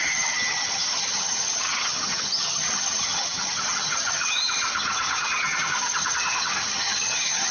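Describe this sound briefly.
Forest birdsong: scattered short chirps and whistles.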